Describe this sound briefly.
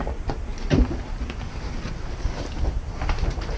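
Scattered knocks, creaks and rustles of people moving about on an old wooden floor littered with debris.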